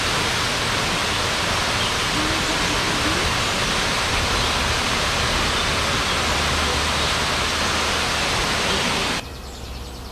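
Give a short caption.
Steady rush of water from Marymere Falls, a 90-foot waterfall: an even hiss with no pitch.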